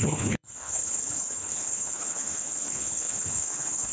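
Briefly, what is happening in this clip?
Steady high-pitched insect chorus from roadside vegetation.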